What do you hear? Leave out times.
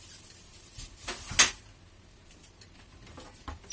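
A few scattered sharp clicks and light knocks over a faint hiss.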